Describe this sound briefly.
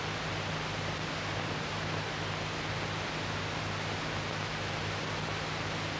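Steady hiss with a low electrical hum and a few scattered clicks: the noise floor of an old film soundtrack under silent title cards.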